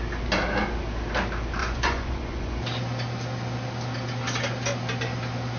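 Light scrapes and ticks of a bent coat-hanger wire being fished in over the top seal of a garage door, rubbing and tapping against the door and the opener rail, with a sharper click near the end.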